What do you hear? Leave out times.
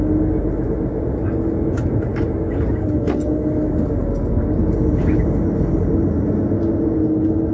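Heavy truck's diesel engine running as heard from inside the cab as the truck moves off slowly: a steady low rumble with an engine note that wavers slightly in pitch. A few light clicks come through it.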